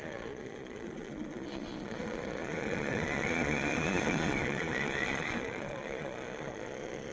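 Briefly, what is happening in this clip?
Brushed 540 27-turn electric motor and gears of a 1/10 scale RC crawler whining, the pitch wavering up and down with the throttle.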